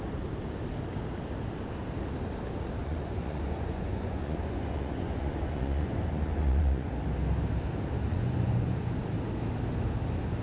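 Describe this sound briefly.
Steady wind and rolling noise on a bike-mounted action camera during a ride, with road traffic running by in low swells. A couple of faint sharp clicks and one short knock are heard along the way.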